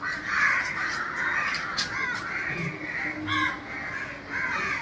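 Crows cawing over and over in a run of harsh calls.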